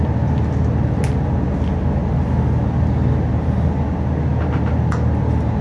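Steady low background hum with a few faint clicks and taps as small plastic figure pieces are handled and pressed together.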